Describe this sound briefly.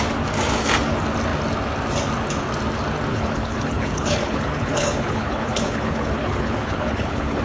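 Old fork oil draining in a thin stream from the drain-plug hole at the bottom of a Harley-Davidson Sportster fork leg, the top cap off so it runs freely, with a few brief drips or ticks now and then.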